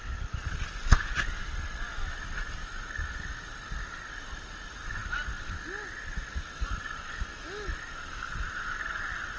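Low bumping rumble and scattered knocks from a camera jostled on a walking elephant's metal riding seat, with one sharp knock about half a second in. Under it runs a steady high insect drone.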